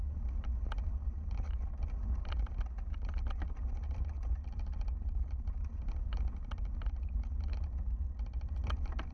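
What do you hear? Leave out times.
Mountain bike rolling fast down a gravel dirt trail, heard from a camera mounted on the bike: a heavy, steady low rumble with constant clicking and rattling from the tyres on loose stones and the bike shaking over the bumps.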